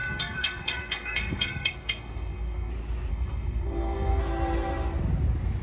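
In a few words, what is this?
train horn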